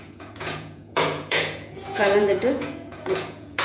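Stainless steel slotted spoon stirring a thick curry in a metal pressure cooker, with sharp metal clinks of spoon against pot: two close together a little over a second in, and one more near the end.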